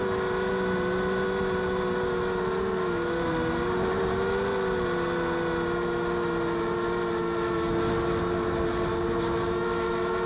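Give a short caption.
Brushless motors and propellers of a 230-size mini quadcopter running in flight: a steady multi-toned hum whose pitch wavers up and down with throttle changes.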